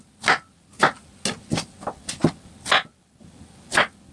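Kitchen knife slicing through a round zucchini, each stroke ending in a sharp knock on a wooden cutting board. About ten knocks come at uneven spacing, some loud and some faint.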